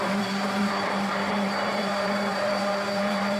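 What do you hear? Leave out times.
DeWalt 5-inch random orbit sander running steadily as it sands a wooden dowel handle, a constant motor hum under a dense sanding hiss.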